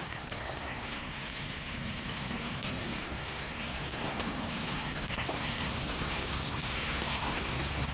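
Spring roll deep-frying in hot oil: a steady sizzle with scattered crackles.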